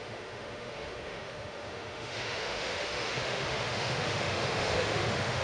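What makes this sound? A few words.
ocean surf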